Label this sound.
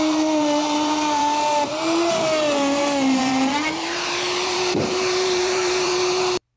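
orbital sander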